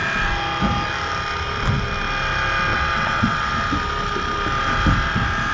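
Lindgren-Pitman (LP) electric deep-drop reel whining steadily as its motor winds in line under the load of a hooked tilefish. The whine drops a little in pitch about a second in and stops right at the end.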